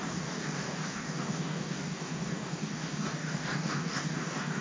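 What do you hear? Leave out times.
Small handheld torch burning steadily over wet pour paint, a continuous hiss that stays even throughout.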